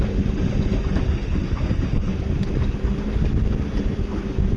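Small electric boat under way: a steady low rumble of wind buffeting the microphone and water, with a faint steady hum from the electric motor running at cruising speed.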